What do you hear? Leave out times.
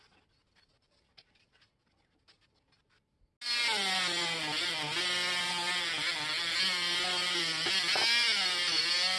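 Hand wire brush scrubbing rust off a metal shear handle in short scratchy strokes.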